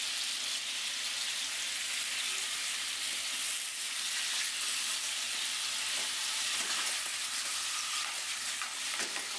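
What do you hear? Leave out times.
Daikon radish steaks frying in a nonstick pan, sizzling steadily in a shallow layer of sauce.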